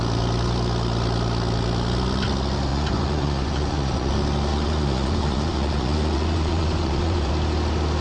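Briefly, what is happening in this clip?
Engine of a barn-scraping farm machine running steadily.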